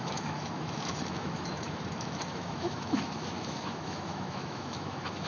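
Scattered light clicks, rustles and snaps as a dog leaps at and tugs on a bare tree branch, shaking the twigs. The sharpest clicks fall in the first half.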